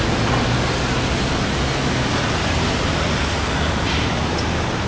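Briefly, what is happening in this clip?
Steady city traffic noise, with a low engine hum underneath that rises and falls a little.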